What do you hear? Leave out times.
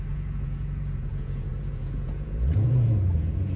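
Maserati GranTurismo's Ferrari-built V8 engine and exhaust under way.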